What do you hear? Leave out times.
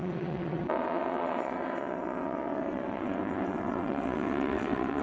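Four North American AT-6 Texans' Pratt & Whitney R-1340 radial engines droning together in formation flight, the pitch sliding down and up as they pass.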